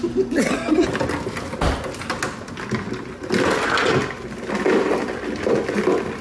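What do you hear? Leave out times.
Irregular clicking and clattering of crabs being handled in a plastic tub.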